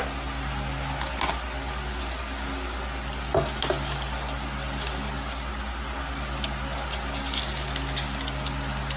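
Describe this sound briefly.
A few scattered sharp clicks and clacks of eating utensils and a disposable coffee cup knocking against a paper food box and tray, over a steady low hum.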